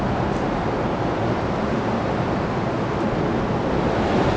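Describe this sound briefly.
River current rushing over a shallow riffle close to the microphone.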